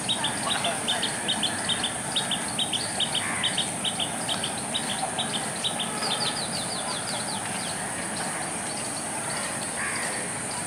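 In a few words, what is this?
train horn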